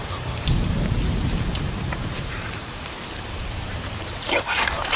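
Low wind rumble on the microphone, strongest about a second in, then a short rising chirp and several sharp crackles near the end.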